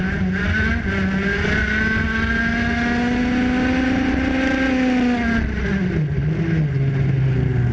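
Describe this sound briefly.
Go-kart engine heard from on board, its pitch rising and falling with the throttle.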